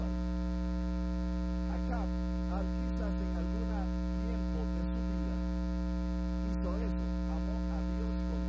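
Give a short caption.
Steady electrical mains hum: a low buzz made of many evenly spaced tones that covers everything else.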